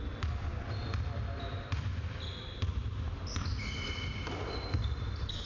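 A basketball bouncing a few times on a wooden gym floor, with short high sneaker squeaks, over a steady low rumble.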